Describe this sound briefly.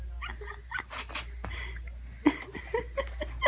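Close-up dog and baby sounds: short clicks, sniffs and small vocal sounds over a low steady hum.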